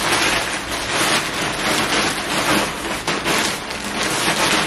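Plastic shipping bag crinkling and rustling continuously, with irregular crackles, as clothes are stuffed into it.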